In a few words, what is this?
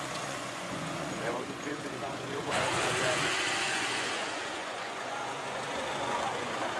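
car engine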